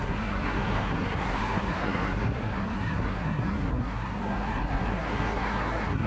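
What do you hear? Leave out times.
Bus engine running and tyre and road noise, heard from inside the moving bus: a steady low hum under a constant rush.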